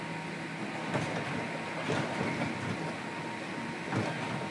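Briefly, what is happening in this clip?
JR Kyushu 103 series electric train running along the track, heard inside motor car MoHa 102-1518: a steady rumble with occasional clicks and clacks from the wheels.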